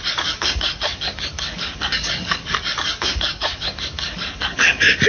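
Rapid scratchy rubbing, about five strokes a second, from a cat's paws batting at a mirror and scrabbling on a wooden floor. It grows louder near the end, with a short cry that bends in pitch.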